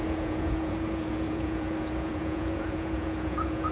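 Steady street and vehicle noise with a constant hum underneath. Three short high chirps come one after another near the end.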